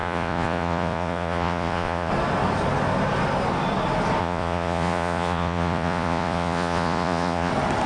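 Steady outdoor street noise, like road traffic, with no single clear event standing out.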